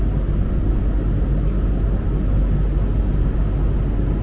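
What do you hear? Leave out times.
Hanoi Metro Line 2A train pulling out of a station and running along the elevated track, heard from inside the car: a steady low rumble with a faint whine.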